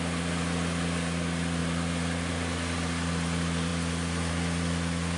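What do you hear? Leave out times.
A Polaris Brutus utility vehicle's diesel engine runs at a steady speed, driving a PTO rotary snow broom. The spinning broom brushes over the pavement with a steady hiss.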